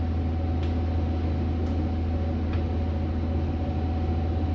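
Fishing boat's engine running steadily: an even, low drone with a constant hum that does not change.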